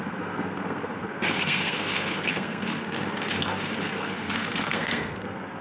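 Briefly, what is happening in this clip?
Small white gravel pebbles crunching and rattling as hands scoop them from a plate and drop them into foil trays.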